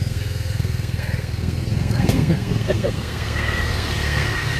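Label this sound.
engine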